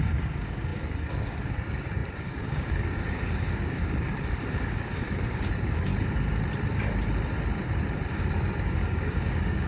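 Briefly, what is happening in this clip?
A wheel loader's diesel engine running while it digs.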